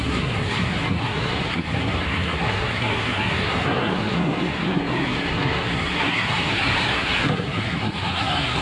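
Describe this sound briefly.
Hino RK260 coach's diesel engine running as the bus drives off the ferry ramp and pulls away, a heavy low rumble, with wind buffeting the microphone.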